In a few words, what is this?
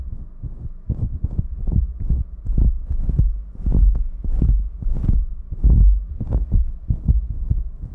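microphone windscreen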